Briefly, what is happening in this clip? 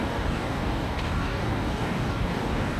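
Steady rushing wind noise on the microphone.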